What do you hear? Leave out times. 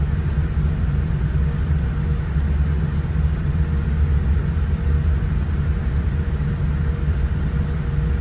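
Steady low rumble heard inside the cabin of a Boeing 787-9 as it taxis, engines at low power.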